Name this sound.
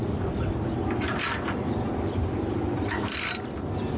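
ratchet wrench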